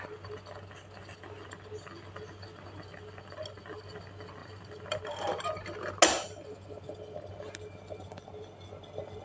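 Aluminium moka pot sputtering and crackling as bubbling coffee spurts into its open upper chamber during the last stage of brewing. About six seconds in there is a single sharp metal clack, the hinged lid being snapped shut.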